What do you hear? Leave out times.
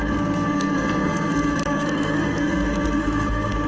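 Combine harvester's threshing and separating machinery running, heard from inside the machine.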